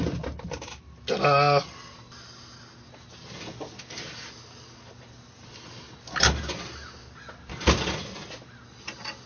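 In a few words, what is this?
impact wrench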